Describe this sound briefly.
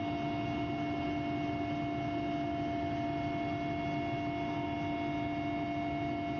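Aircraft engine running steadily in flight: an even rushing noise with a few constant tones held above it.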